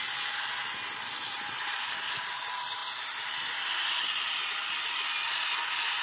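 Small electric motor of a homemade cardboard toy tractor running steadily, a high whirring hiss, as the wired toy rolls over dry dirt.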